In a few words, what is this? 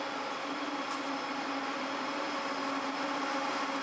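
freight train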